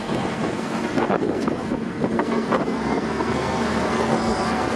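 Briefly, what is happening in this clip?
Backhoe loader's diesel engine running steadily as it drives through deep floodwater, with water washing around the wheels and wind buffeting the microphone.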